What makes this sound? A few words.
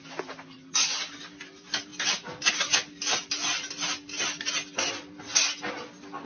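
clattering debris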